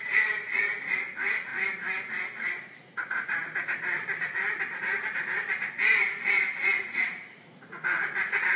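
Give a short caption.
Mallard duck call blown by mouth in a competition calling routine.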